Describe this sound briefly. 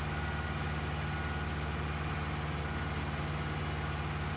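Ursus tractor's diesel engine running steadily while pulling tillage gear across a field.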